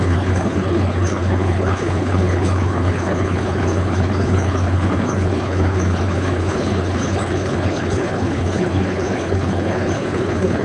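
Steady low hum with an even hiss, like a running fan or air conditioner, and faint light ticks scattered through it.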